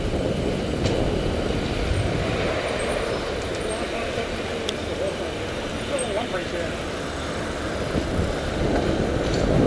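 Bicycle riding heard from a camera on the moving bike: steady rushing road and wind noise, with faint voices and a quick run of sharp clicks near the end.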